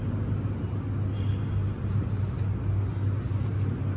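Steady low droning hum over an even background hiss, with no distinct events.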